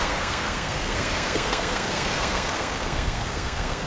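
Small sea waves washing over rocks and a pebble shore: a steady rushing hiss of surf.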